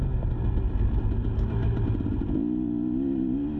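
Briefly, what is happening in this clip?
KTM EXC 300 two-stroke single-cylinder dirt bike engine under load while ridden, its pitch rising and falling over and over as the throttle is opened and closed.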